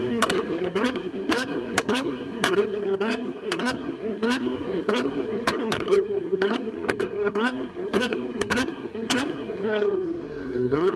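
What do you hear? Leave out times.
2009 Nissan GT-R's twin-turbo V6 with a full Armytrix exhaust, revved while parked on a pops-and-bangs map.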